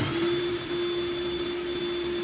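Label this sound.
food processor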